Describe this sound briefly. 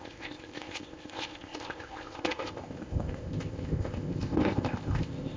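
Feet and hands sloshing and splashing in shallow muddy water.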